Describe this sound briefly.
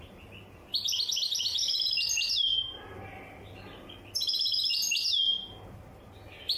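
Caged European goldfinch singing in the Moroccan Marrakchi style. It starts with a few short, separate high notes.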